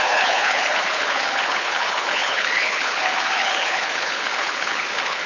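Large audience applauding steadily after a punchline.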